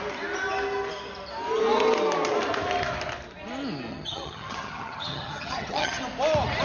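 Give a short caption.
Live basketball play in a gym: a basketball bouncing on the hardwood floor and sneakers squeaking, with players' and spectators' voices calling out.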